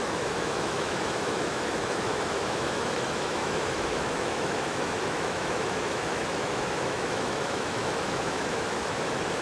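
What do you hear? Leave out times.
A creek in flash flood, swollen after heavy downpours to many times its normal width and moving very rapidly, gives a steady, unbroken rush of fast-flowing water.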